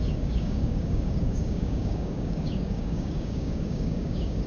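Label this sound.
outdoor ambience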